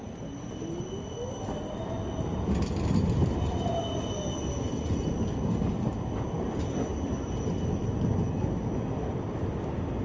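Siemens Combino low-floor tram pulling away: its traction motors whine rising in pitch over the first couple of seconds, then the tram rolls past with a steady high-pitched wheel squeal over rail rumble that grows louder.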